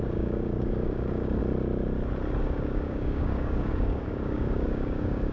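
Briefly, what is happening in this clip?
Adventure motorcycle engine running steadily while riding a dirt track, with the tyres crunching over dirt and gravel.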